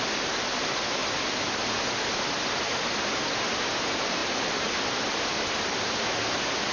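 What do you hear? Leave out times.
Heavy rain pouring down.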